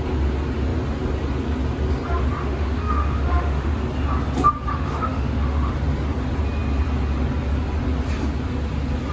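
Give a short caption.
Mitsubishi machine-room-less traction lift car running down one floor, a steady low rumble.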